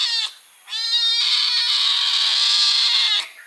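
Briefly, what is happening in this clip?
Hungry kittens crying, many high-pitched meows overlapping in long bouts.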